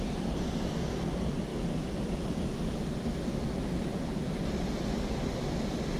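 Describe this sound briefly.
Waterfall rushing: a steady, even noise of falling water with no let-up.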